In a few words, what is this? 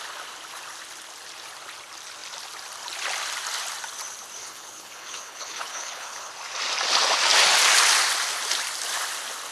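waves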